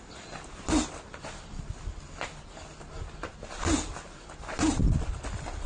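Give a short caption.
Boxing gloves punching a hanging heavy bag: about half a dozen irregularly spaced thuds, single shots and a quick pair.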